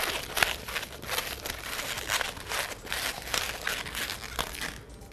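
Latex modelling balloons being twisted and rubbed by hand into a small pinch twist: irregular squeaks and rubbing strokes, easing off near the end.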